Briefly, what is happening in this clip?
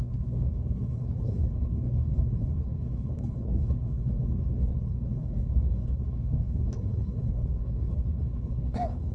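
ITX-Maum electric multiple-unit train running: a steady low rumble of wheels on the track.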